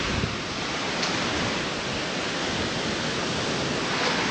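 Steady rushing noise of wind and surf, with wind blowing across the microphone.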